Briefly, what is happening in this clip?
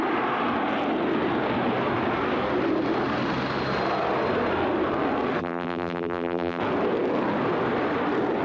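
Eurofighter Typhoon's twin jet engines with afterburners lit.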